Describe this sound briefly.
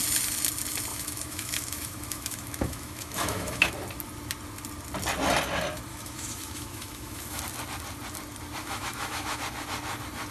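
Biscuit dough frying in oil in a cast-iron skillet, sizzling.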